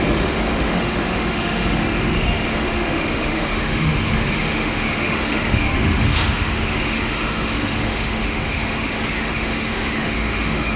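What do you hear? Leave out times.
ICE 3 high-speed electric train pulling in along the platform and slowing to a stop. The running noise swells as it passes close, with a couple of sharp clicks and whines that fall in pitch as it slows.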